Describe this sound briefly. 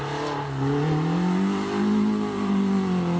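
Peugeot 205 Rallye Group A's four-cylinder engine revving hard while the car is driven through tight turns, its pitch rising and falling again and again, with several sudden drops in pitch.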